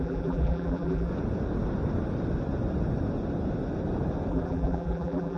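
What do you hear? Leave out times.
A steady low rush of wind buffeting the microphone, mixed with the surf of breaking ocean waves, with no breaks or distinct events.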